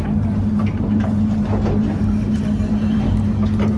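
A small fishing boat's motor running with a steady low hum.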